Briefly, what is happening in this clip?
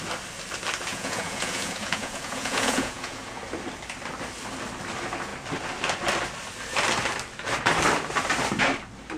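A bag of dry deck mud (sand-cement mortar mix) being handled and emptied into a plastic bucket: irregular rustling, pouring and scraping noise with scattered knocks.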